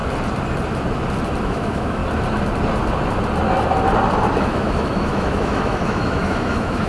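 Tyre and road noise of a car on a wet road, heard from inside the cabin, mixed with the wheel noise of an intermodal freight train's last flatcars passing alongside. It gets a little louder about three and a half seconds in.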